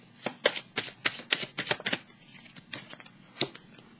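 Tarot cards being shuffled and handled by hand: a quick run of crisp card snaps through the first couple of seconds, then a few separate flicks as a card is drawn from the deck.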